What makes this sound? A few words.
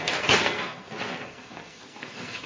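paper bag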